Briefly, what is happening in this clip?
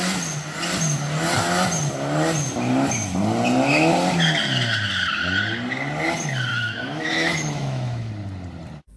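A car doing a smoky burnout.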